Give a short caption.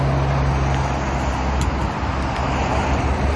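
Highway traffic: a steady rush of passing vehicles.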